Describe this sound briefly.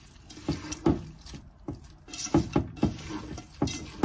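Raw rice, lentils and spices being kneaded by hand in a rice cooker's metal inner pot: a soft rustling squish of the wet grains, broken by several sharp knocks of the hand against the pot, each ringing briefly.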